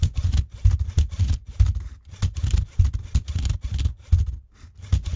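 LEGO Technic robot at work: its motors and plastic gears drive the flipper arm and turntable, with a fast irregular run of clicks, knocks and plastic clatter as the Rubik's speed cube is flipped and its faces turned.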